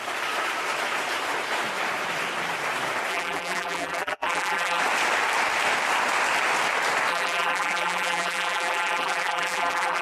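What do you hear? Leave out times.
Audience applauding after a string orchestra's last chord dies away.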